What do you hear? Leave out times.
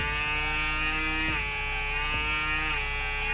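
Wmark NG X1 cordless hair clipper's vector motor running with a steady high-pitched whine.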